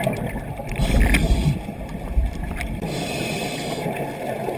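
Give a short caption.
A scuba diver's breathing through a regulator, heard underwater.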